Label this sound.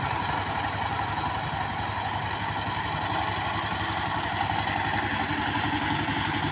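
power tiller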